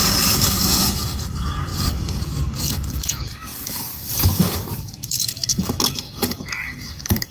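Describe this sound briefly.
Hands working cardboard: marker strokes scratching across the card, with scattered taps, scrapes and rustles as the box and sheet are handled.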